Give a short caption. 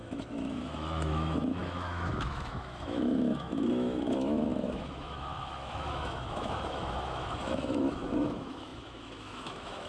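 KTM 150 XC-W's single-cylinder two-stroke engine revving in short bursts as the throttle is opened and shut over and over.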